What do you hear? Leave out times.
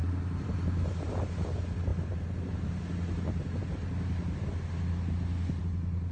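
Steady low drone of a power yacht's engines while under way, with water rushing past the hull and wind on the microphone.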